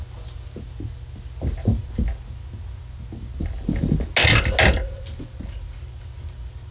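Soft thumps of kittens running and pouncing on a rug-covered floor, with a louder scuffling clatter about four and a half seconds in, over a low steady hum.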